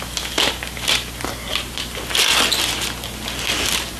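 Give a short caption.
Ice cream cone paper wrappers crinkling and rustling in the hands, as short scattered crackles and clicks with a couple of longer rustles.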